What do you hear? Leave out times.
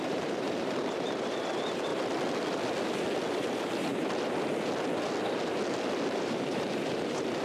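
Heavy wind buffeting the microphone over lake surf washing up onto the beach, a steady loud rushing.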